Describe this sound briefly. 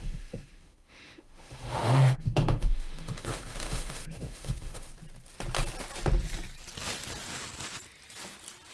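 Corrugated cardboard box being opened by hand.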